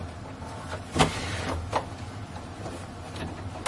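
Brother electric sewing machine running as it stitches a waistband seam, a steady motor hum broken by a few sharp clicks.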